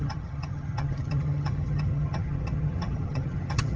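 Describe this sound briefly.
Car interior.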